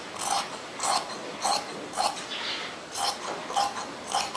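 Scissors cutting through cloth, a steady series of snips about two a second.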